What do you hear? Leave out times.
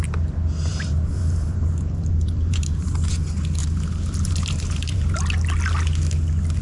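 Small splashes and trickles of water with scattered light clicks and scrapes of handling, over a steady low rumble.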